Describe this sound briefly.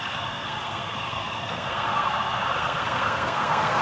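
A car driving past on the road.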